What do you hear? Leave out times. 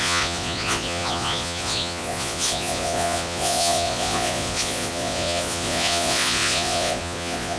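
A dove cooing over and over in a low, even note, with leaves rustling and several sharp snaps as taro plants are searched and picked by hand.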